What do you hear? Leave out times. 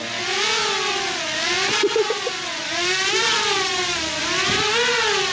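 Small quadcopter drone hovering close by: its propellers whine steadily, the pitch wavering up and down as the motors speed up and slow down while it manoeuvres.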